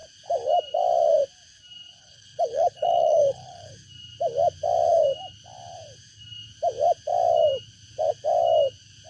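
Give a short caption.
Spotted dove (tekukur) cooing over and over, the call of a decoy dove used to lure wild doves.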